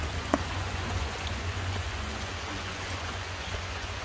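Steady rain falling, with a constant low rumble underneath and a single sharp tap about half a second in.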